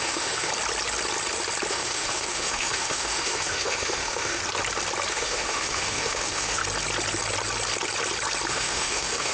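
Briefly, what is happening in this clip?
Steady rushing noise like running water.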